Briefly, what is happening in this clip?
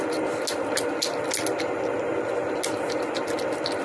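Seaweed-wrapped rice sandwich crackling as it is pulled apart by hand: many sharp, irregular crackles over a steady low hum.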